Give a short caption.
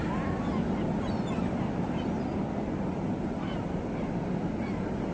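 Steady wash of sea surf and wind.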